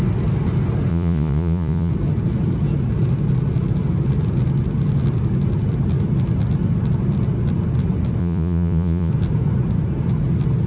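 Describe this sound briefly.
Cabin noise of a Boeing 737-800 climbing out just after takeoff: the steady, loud, low rumble of its CFM56-7B engines and rushing air, heard inside the cabin.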